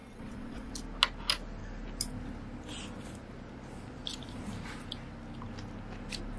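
Eating from a pot of noodle soup: scattered light clinks of a metal spoon and chopsticks against the stainless steel pot, with quiet chewing between them.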